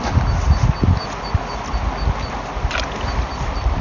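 Footsteps and knocks of a person stepping down a wet, muddy riverbank to the water's edge, with a couple of sharp clicks about three seconds in. A faint high-pitched ticking repeats about four times a second throughout.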